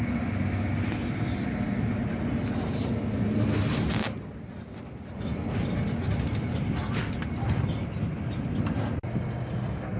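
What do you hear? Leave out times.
Coach engine and road noise inside the passenger cabin of a moving bus, the engine note rising several times as it pulls through the gears.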